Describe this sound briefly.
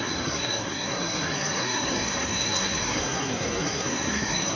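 Overhead crane and its lifting gear working in a locomotive workshop: a steady machinery hum with a high whine, broken by about six sharp metallic clanks.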